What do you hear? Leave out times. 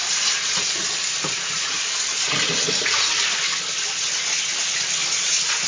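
Water sloshed in a cast-iron roaster and a short beep.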